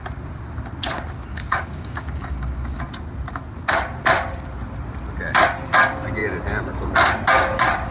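Metal striking metal on an aluminium extension ladder and its stand-off bracket as it is being fitted: about a dozen sharp clangs, spread out at first, then a quick run of three or four a second near the end.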